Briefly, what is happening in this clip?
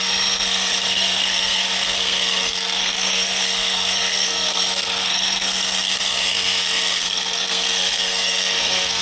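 Handheld angle grinder running steadily, grinding a plated steel chain hook clamped in a vise to prepare it for welding.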